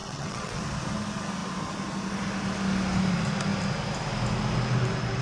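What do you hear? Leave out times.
Motor vehicle engines in road traffic running close by.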